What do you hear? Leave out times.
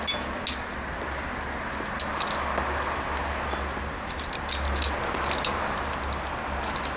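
Metal climbing gear, carabiners and hardware, clinking and jingling in scattered bursts.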